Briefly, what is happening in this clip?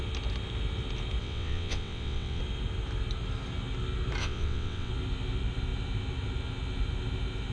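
Steady low rumble of running HVAC machinery, with scattered light clicks and taps from metal tools being handled.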